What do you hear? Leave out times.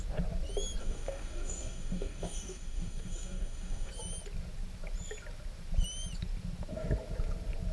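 Underwater recording.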